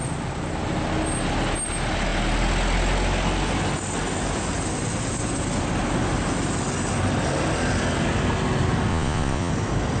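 Loaded Isuzu Giga FVM 240 PS diesel truck passing close by and pulling away round a bend, its engine rumbling loudest early on, mixed with the noise of passing cars and motorcycles.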